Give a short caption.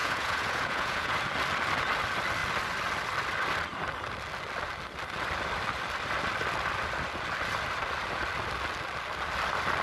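Steady running noise of a road vehicle in motion, heard from on board: engine, tyre and wind noise with no sharp events.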